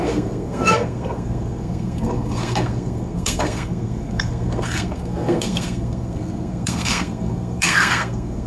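Utensil scraping and clinking against a metal mixing bowl while potatoes in mayonnaise dressing are stirred and folded, with soft wet squishing. Faint, irregular scrapes and taps, with a longer scrape about seven and a half seconds in.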